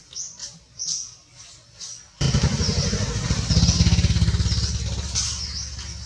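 Short high chirps, then about two and a half seconds in a loud, low engine rumble starts suddenly and carries on, with chirps still heard above it.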